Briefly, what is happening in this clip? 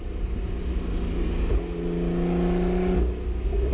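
Porsche 991.2 Carrera 4S's 3.0-litre twin-turbo flat-six, heard at the exhaust while driving. The revs wander at part throttle.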